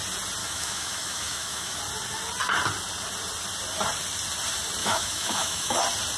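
Semolina halwa in ghee sizzling softly and steadily in a non-stick pan, with a sharp knock about three seconds in. From about four seconds in, a wooden spatula scrapes the pan in several short strokes, stirring the just-added sugar into the semolina.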